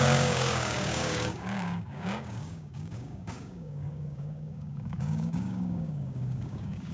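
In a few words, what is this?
engine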